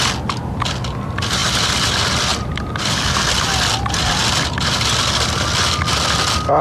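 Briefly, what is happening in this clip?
Six-wheel toy RC crawler (JJRC Q69) churning through dry fallen leaves, crunching and crackling in stop-start bursts as it tries to drive out of a spot where it is stuck, with a faint whine from its small electric motor.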